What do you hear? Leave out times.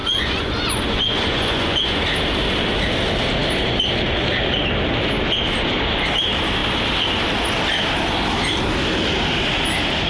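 Small wheels under a corrugated sheet-metal cabin rolling over asphalt as it is pushed along: a steady loud grinding rumble.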